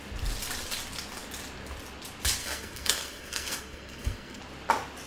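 Foil wrapper of an Optic basketball card pack crinkling and tearing as it is pulled open by hand, a run of crackles with one sharper crack near the end.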